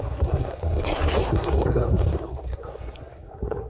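Wind buffeting the microphone over small waves lapping against a kayak, with scattered light splashes; the noise swells for a second or so about a second in.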